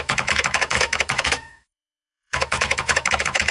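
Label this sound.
typewriter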